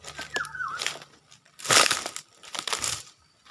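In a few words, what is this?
footsteps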